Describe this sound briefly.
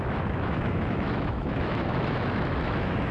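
Wind buffeting the microphone of a GoPro on a hardtail mountain bike being ridden, mixed with tyre noise and frame rattle over rough, muddy ground. It is steady and loud.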